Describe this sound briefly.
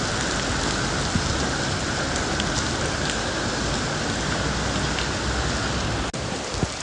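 Heavy downpour.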